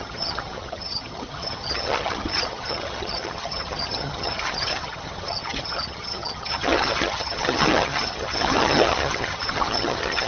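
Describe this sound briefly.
Water swishing and splashing along the hull of a small wooden boat moving across a lake.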